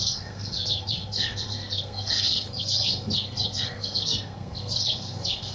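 Birds chirping in a quick, continuous string of short high chirps, with a faint low hum underneath.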